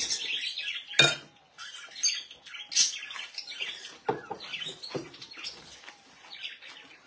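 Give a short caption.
Caged birds chirping on and off, with a spoon now and then clinking against a bowl as someone eats.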